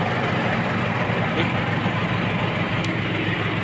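Small wooden boat's engine running steadily under way, a low drone with water rushing and splashing along the hull.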